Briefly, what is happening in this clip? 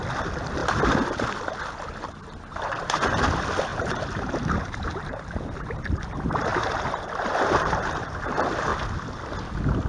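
Lake water splashing and sloshing as spaniels swim and paddle close by, coming in uneven surges several times.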